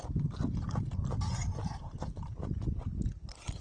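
A man chewing a mouthful of food, picked up close by a clip-on microphone as a run of low mouth noises and small clicks, fading near the end.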